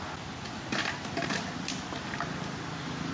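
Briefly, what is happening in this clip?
A few sharp clicks and taps of a kitchen knife against watermelon rind and a metal bowl as the flesh is cut into cubes and tipped out.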